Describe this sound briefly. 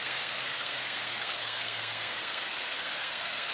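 Steady rushing of a 35-foot waterfall plunging over a rock ledge into a pool.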